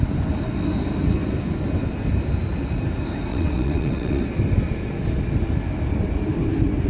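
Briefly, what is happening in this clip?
Alstom Citadis low-floor electric tram passing slowly at close range: a steady low rumble of steel wheels on embedded street rails, with a faint high whine from its drive.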